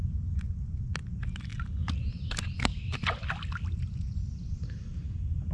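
Hands unhooking and handling a small spotted sunfish and a light lure: scattered small clicks and taps, with a short cluster of louder clicks and rustling about two and a half seconds in, over a steady low rumble.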